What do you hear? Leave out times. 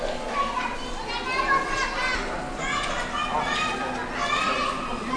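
Indistinct voices of a crowd of visitors, children among them, talking and calling out over one another.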